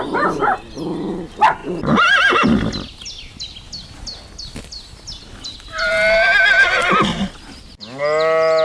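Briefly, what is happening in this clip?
A run of farm animal calls.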